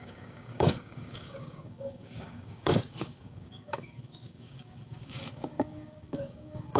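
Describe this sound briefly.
Chopping with a blade.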